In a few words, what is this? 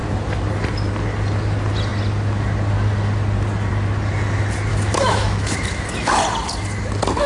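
tennis ball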